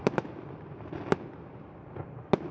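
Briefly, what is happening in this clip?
Fireworks display: aerial shells bursting in quick succession, many sharp bangs over a continuous low rumble.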